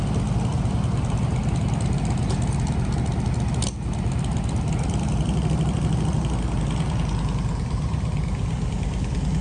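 A vehicle engine idling close by, loud and steady, with short breaks about three and a half seconds in and near the end.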